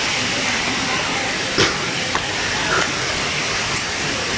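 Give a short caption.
Steady rush of a waterfall's falling water.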